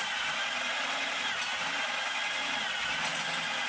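Corded electric drill running a step drill bit through sheet metal, its motor running steadily under load with a slight rise and fall in pitch as the bit cuts.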